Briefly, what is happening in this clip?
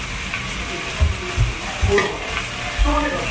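Batter sizzling on a hot table-top griddle as it is stirred and worked.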